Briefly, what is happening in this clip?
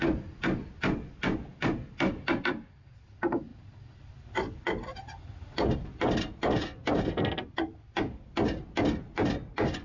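Hammer nailing wooden slats to a cabinet frame.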